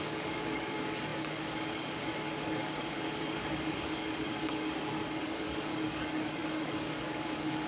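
Fire engine's pump running steadily under load, a continuous hum with a hiss of hose water spray, while water is pumped to hose jets on a house fire. Two faint clicks, about one and four and a half seconds in.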